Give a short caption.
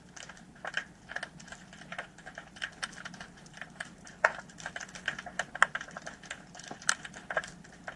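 Dense, irregular underwater clicking and crackling, like fast uneven typing, typical of snapping shrimp on a shallow rocky reef, over a faint steady low hum.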